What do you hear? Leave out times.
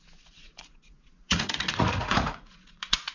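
Plastic toy guns knocking and clattering as they are handled and dropped into a cardboard box full of other toy guns, with a few heavier thuds and rubbing and scraping between.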